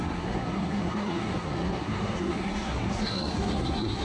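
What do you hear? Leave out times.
A steady low machine hum with no breaks.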